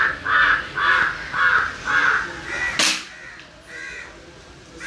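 A crow cawing, six caws at about two a second, then a single sharp crack about three seconds in.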